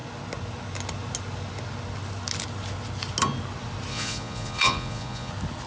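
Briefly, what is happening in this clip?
Light clicks and knocks of handling.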